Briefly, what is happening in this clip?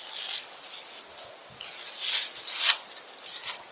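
Footsteps and brush rustling in dry fallen leaves, faint, in a few short bursts.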